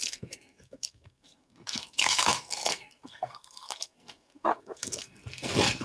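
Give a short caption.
Packing tape being ripped by hand off a large shipped roller duffel bag: a string of short, loud tearing rips.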